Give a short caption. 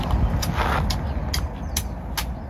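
A machete hacking into a green coconut on a wooden stump.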